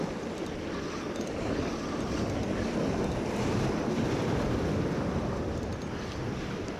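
Ocean surf breaking and washing over jetty rocks, with wind buffeting the microphone. The rush of water swells up around the middle and then eases off.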